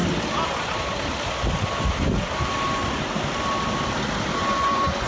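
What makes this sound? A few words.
reversing alarm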